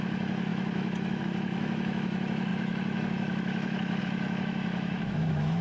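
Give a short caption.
2015 Yamaha R1's crossplane inline-four engine while riding.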